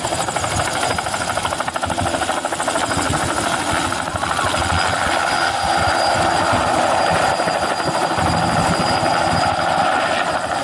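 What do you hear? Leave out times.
Bell 206 JetRanger helicopter lifting off, flying close and coming back in to hover.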